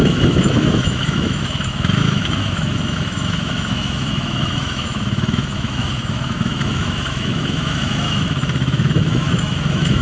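Single-cylinder four-stroke dual-sport motorcycle engine running steadily as the bike rides down a rough track.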